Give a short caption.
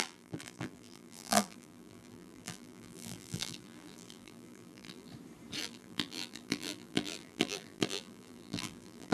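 Duct tape crafting at close range: strips of duct tape cut, peeled and pressed onto a cardboard tape-roll core, giving irregular short snips, rips and taps with pauses between them.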